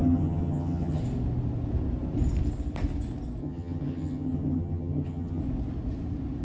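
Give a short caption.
2012-model village bus heard from inside the cabin while driving: a steady engine drone and road rumble.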